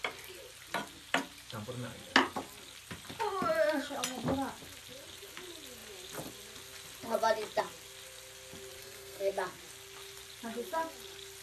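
Meat sizzling on a tabletop grill pan, with sharp clicks and taps of metal tongs and chopsticks against the pan and dishes. A few short voice-like hums or murmurs come through around the middle and again later.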